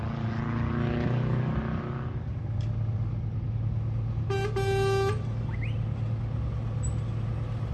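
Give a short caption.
Heavy trucks driving past with their diesel engines running.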